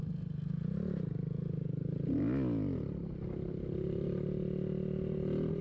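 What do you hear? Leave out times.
Small single-cylinder mini bike engine running steadily under way.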